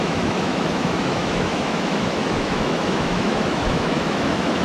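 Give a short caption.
Steady rush of a rocky mountain stream flowing through riffles.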